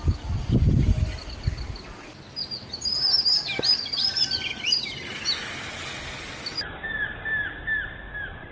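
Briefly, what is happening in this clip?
Small songbirds chirping: repeated high chirps.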